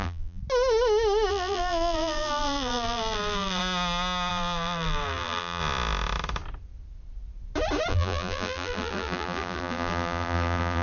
Sound effects > Objects / House appliances
Creaky door
Wooden door creak, recorded with no processing using a Sennheiser Shotgun MKH. could be good for some Halloween fun!